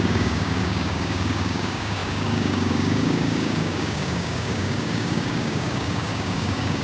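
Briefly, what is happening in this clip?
Steady rain falling on a wet street.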